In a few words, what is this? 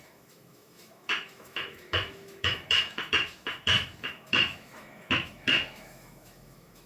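rolling pin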